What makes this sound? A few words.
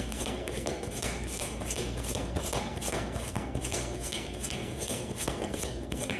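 playing cards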